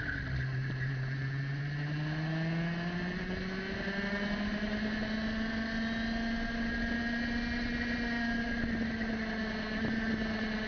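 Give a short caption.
Single-cylinder two-stroke kart engine running at high revs, near its top speed on the straights.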